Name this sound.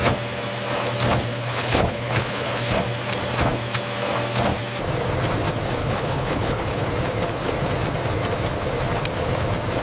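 machinery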